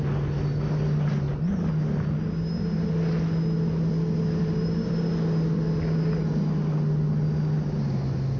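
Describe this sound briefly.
Sea-Doo RXP-X 300 jet ski's supercharged three-cylinder engine running at a steady cruise, its pitch stepping up and down as the throttle is eased and opened.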